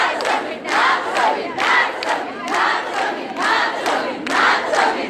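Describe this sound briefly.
A large crowd chanting and cheering together in rhythm.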